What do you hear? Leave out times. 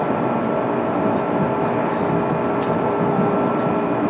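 Interior running sound of a JR East 205-series EMU motor car (MoHa 205-612) under way: steady whine from the DC traction motors and gears over rumbling wheel and rail noise, the pitch holding nearly level at a steady speed.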